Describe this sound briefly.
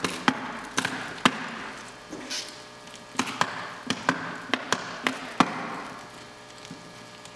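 Liquid nitrogen sputtering out of a dewar's withdrawal hose.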